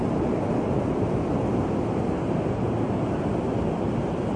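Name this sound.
surf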